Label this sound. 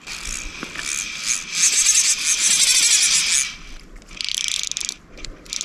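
fly reel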